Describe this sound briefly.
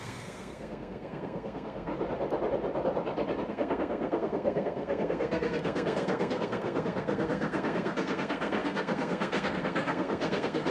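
Steam locomotive, LNER K1 class No. 62005, working hard as it hauls a train past, with fast, rhythmic exhaust beats and rail noise.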